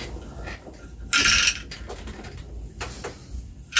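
A small shuttle being passed by hand through the warp threads of a floor loom, with a short clattering rustle about one and a half seconds in and another right at the end.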